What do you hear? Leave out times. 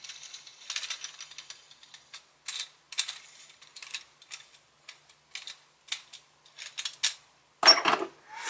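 Bearing press being unwound: its spun T-handle rattles along the steel threaded rod.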